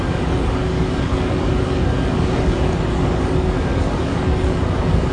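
Steady rumbling hiss of an underground metro platform, with a faint steady hum under it and no distinct events.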